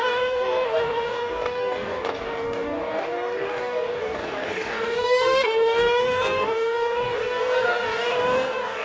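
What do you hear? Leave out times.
Formula One cars accelerating through the gears, the engine pitch climbing and dropping back with each quick upshift, several cars overlapping.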